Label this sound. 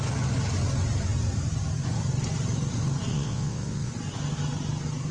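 motor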